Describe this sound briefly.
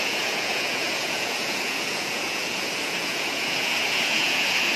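Fast-flowing hill stream cascading down a channel in granite rock: a steady rush of white water.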